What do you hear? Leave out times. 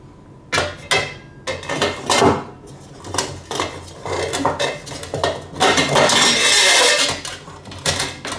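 Thin aluminium parts of a Trangia 25 cookset being handled and fitted together as the gas burner goes into the stove's windshield holder: repeated light clinks and knocks of metal on metal and on the table.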